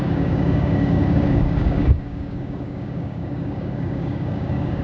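A boat engine running with a steady low hum under a rushing noise. The rushing noise drops off abruptly about two seconds in, leaving the engine hum.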